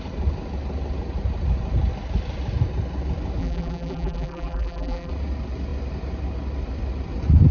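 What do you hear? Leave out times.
A vehicle engine running steadily, with irregular low wind buffeting on the microphone.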